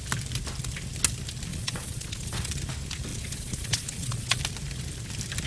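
Log fire crackling: irregular sharp pops and snaps, the loudest about a second in and about three and a half seconds in, over a steady low rumble.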